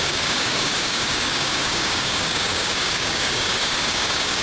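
Falcon 9 first stage's nine Merlin 1D rocket engines at full thrust just after liftoff: a steady, unbroken rush of rocket exhaust noise.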